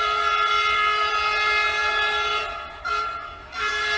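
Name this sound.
train horn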